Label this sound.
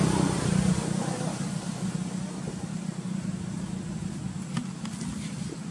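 engine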